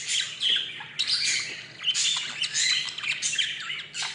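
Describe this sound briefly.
Several budgerigars chirping and singing without a break, a dense overlapping stream of short, sharp, high calls.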